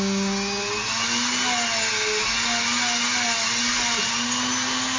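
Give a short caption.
Small electric motor of a benchtop bead-drilling machine running, its pitch sagging and recovering under load as the bit bores into a wooden bead.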